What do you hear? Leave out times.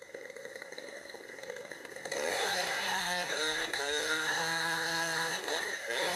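Stihl 066 two-stroke chainsaw at full throttle in a felling cut through a large tree. Its pitch sags and recovers again and again as the chain bogs and clears in the wood.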